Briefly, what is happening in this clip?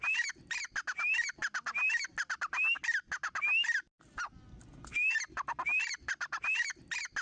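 Grey francolin (teetar) calling loudly.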